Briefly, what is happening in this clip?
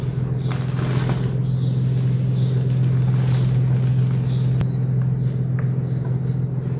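Hands pressing and squeezing a heap of loose gym chalk powder, giving soft, irregular crunches and squeaks over a steady low rumble.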